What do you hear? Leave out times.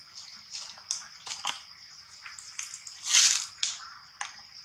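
Long-tailed macaque handling and biting into a lotus seed pod: a scatter of short crackles and crunches.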